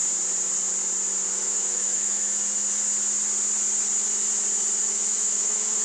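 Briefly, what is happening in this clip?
Mid-mounted 1.8-litre four-cylinder engine of a Toyota MR2 Spyder, heard from inside the car, pulling hard under acceleration to over 100 mph.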